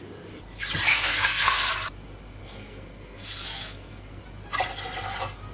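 Brine ingredients poured into a stainless steel pot in three separate pours with splashing. The first and loudest comes about half a second in, a shorter one comes near the middle, and another comes about four and a half seconds in.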